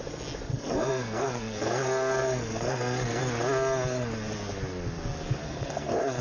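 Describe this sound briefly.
Dirt bike engine heard onboard, revving up and easing off repeatedly as the throttle opens and closes.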